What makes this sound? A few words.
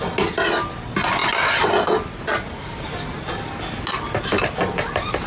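spoon and pot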